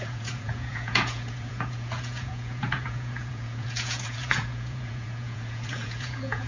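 Wooden rolling pin pressing cookie dough between sheets of wax paper: faint rustling of the paper and a few light knocks, over a steady low hum.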